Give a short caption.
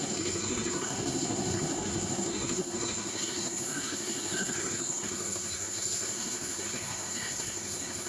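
Band sawmill running, its blade sawing through sengon wood: a steady mechanical drone.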